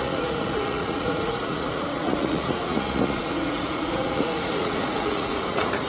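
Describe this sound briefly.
Diesel engine of a JCB tracked excavator running steadily under load as it digs wet river sand.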